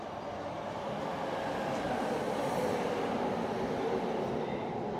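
Keikyu 600 series electric train pulling into a station platform. Its wheels and running gear rumble louder as it approaches and then hold steady as the cars roll past.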